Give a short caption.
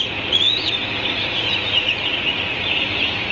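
Ospreys calling at the nest: fast series of short, high chirps, repeated in bursts.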